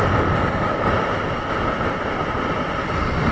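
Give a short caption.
Honda CBR954RR Fireblade inline-four sport bike running at a steady motorway cruise, its engine mixed with wind rushing over the microphone. A constant high tone runs through the steady noise.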